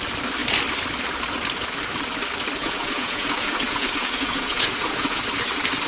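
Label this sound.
waterfall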